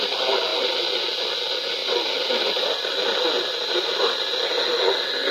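Radio speaker putting out static-laden, hissing reception, steady throughout, with a small click near the end.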